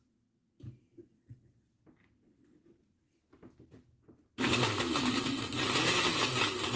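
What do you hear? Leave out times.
Countertop blender running with a few playing cards in its glass jar, the blades chopping the cards; the motor's pitch wavers up and down.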